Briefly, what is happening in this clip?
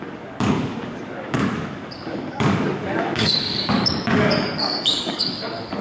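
A basketball bouncing again and again on a hardwood gym floor, with short high-pitched sneaker squeaks as players cut and stop, all echoing in a large hall.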